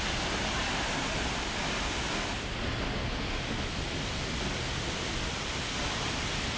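Steady, loud rushing of a large waterfall, Vernal Fall, as an even noise with no breaks.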